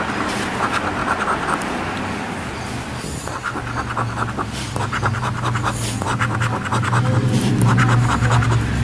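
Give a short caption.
A euro coin scratching the latex coating off a scratch-off lottery ticket on a wooden table, in short bursts of rapid back-and-forth strokes.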